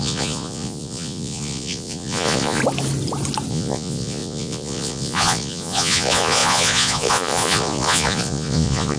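Bernese Water Dog puppy moving through shallow water and wet reeds at the water's edge: irregular sloshing and splashing with rustling of grass, busiest in a cluster of splashes in the second half.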